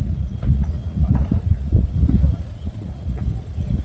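Wind buffeting an outdoor microphone: an uneven low rumble in gusts, easing a little in the second half.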